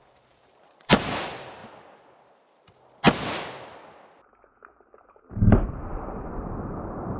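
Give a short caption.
Taurus 605 revolver firing standard-pressure .38 Special rounds.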